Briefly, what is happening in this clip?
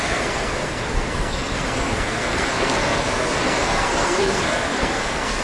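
Steady rushing of waves and wind at the shoreline, with a low rumble and no distinct events.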